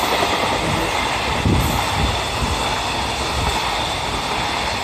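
A container freight train's wagons rolling past at speed: a steady loud rush and rumble of wheels on rail, with a sharper low knock about one and a half seconds in.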